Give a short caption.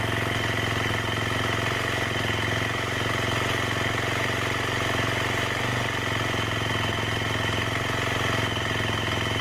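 KTM 350 EXC-F single-cylinder four-stroke engine being started.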